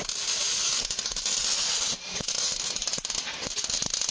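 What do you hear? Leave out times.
Arc welding on the Prado's damaged front frame steel: a continuous crackling sizzle, broken by several short pauses as the weld stops and restarts.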